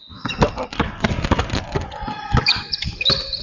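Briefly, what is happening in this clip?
Basketball dribbled on a hardwood gym floor, a run of repeated bounces, with short high squeaks from sneakers on the floor.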